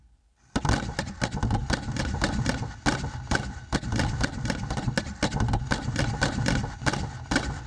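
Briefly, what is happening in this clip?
Modular Rhythm Machine: several servo-driven percussion boxes, their sticks striking the wooden boxes in dense, rapid rhythms over a steady hum.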